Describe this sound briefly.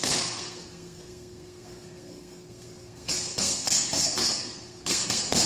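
Boxing gloves punching focus mitts in quick combinations: three flurries of sharp smacks, a short burst of about three early on.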